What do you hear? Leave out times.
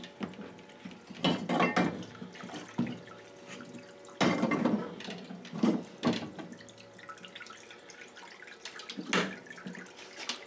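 Small lawn mower engine parts being scrubbed with a brush in a parts washer's cleaning fluid: liquid splashing and dripping.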